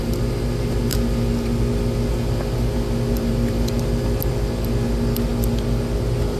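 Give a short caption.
Steady background hum, with a few sharp little clicks and ticks of plastic as the shrink-wrap label is peeled off a plastic toy capsule.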